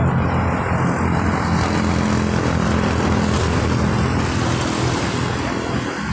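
A steady engine drone with a low hum, swelling through the middle and easing off near the end.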